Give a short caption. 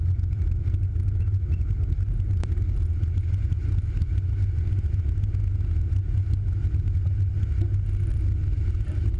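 A vehicle's engine running at a steady low drone, with tyre and road noise, while it drives along a gravel track.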